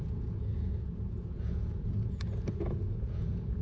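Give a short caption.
Wind noise on a bike-mounted GoPro Hero 9 Black's microphone, with tyre hiss on a wet road.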